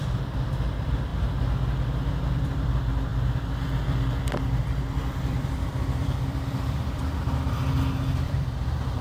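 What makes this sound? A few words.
freight train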